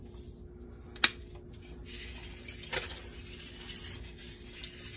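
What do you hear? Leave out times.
Sprinkles being shaken into a stainless steel pot of thick fudge mixture: a faint rattling and rubbing, broken by four sharp clicks of a utensil or container against the pot.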